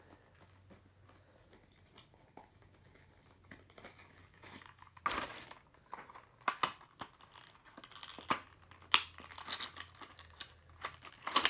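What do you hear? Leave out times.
Diecast car packaging being opened by hand.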